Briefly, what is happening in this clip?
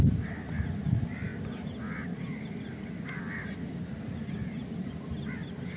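Repeated short bird calls, crow-like, over a steady low outdoor rumble.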